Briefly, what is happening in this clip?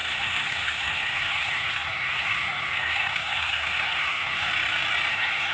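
Swaraj 744 XT diesel tractor engine working under load as its rear wheels dig and spin in loose sand, with a steady mechanical clatter.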